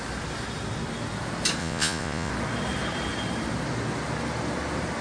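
Steady low rumble of a running vehicle engine or traffic. Two sharp metallic clicks come about two seconds in, from tools working on the motorcycle's rear shock mount.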